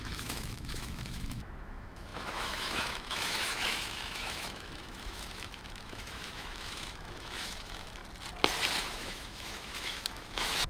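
Hands working through leafy greens, pulling and snapping stalks from the soil: crisp leaf rustling and crunching in uneven bursts, with a few sharp snaps from about eight seconds in.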